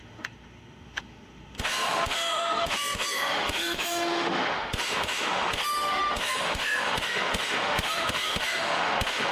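A Glock 17 Gen 4 in a CAA Roni carbine kit firing a rapid string of 9mm shots, several a second, starting about one and a half seconds in, with steel targets clanging and pinging at different pitches between the shots. It cycles on hot S&B 115-grain ammo, and the string stops near the end as the magazine runs dry and the slide locks open.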